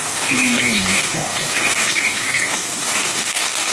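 Crackling and rustling of undergrowth and handling as mushrooms are pulled from a tree trunk. About half a second in there is a brief low voice-like sound that slides down in pitch. Faint high chirp-like tones run through the first two seconds.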